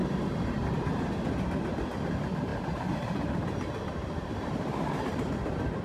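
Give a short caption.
Freight train of tank cars rolling past, steel wheels clattering over the rails.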